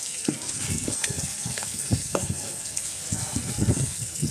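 Oil sizzling steadily in a stainless steel wok as sliced shallots, lemongrass and dried chillies fry, with a wooden spatula scraping and knocking against the pan now and then as they are stirred.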